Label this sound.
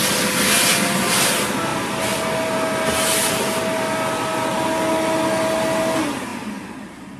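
vacuum cleaner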